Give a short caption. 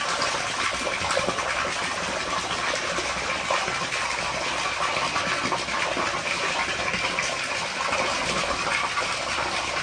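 A stream of water pouring steadily into a shallow inflatable pool, splashing on the water surface.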